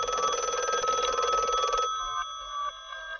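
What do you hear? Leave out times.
Rotary-dial telephone ringing over and over, unanswered.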